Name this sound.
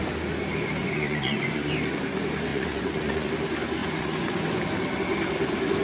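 engine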